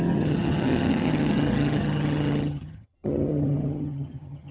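Hero Honda CD Deluxe single-cylinder motorcycle engine running, its pitch rising and falling as the rider revs it. The sound breaks off abruptly just after two and a half seconds in, then the engine is heard again, fainter.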